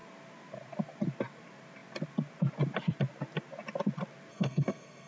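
Typing on a computer keyboard: irregular, quick, faint keystroke clicks as values are keyed into a form.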